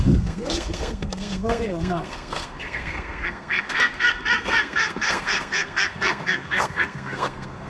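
A duck quacking in a rapid series of about a dozen short calls, roughly three a second, starting about halfway through and tailing off near the end.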